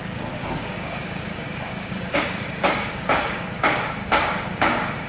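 Mitsubishi FTO's V6 engine running, a steady rumble. From about halfway through, a sharp burst repeats about twice a second.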